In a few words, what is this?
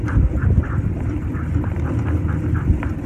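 sled dogs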